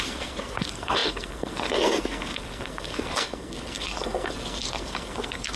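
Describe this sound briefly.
Close-miked eating sounds of a person biting and chewing sauce-coated braised meat, in irregular smacks and clicks.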